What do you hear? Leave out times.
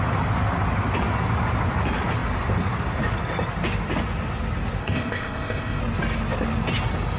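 Train running with a steady rumble and rail clatter.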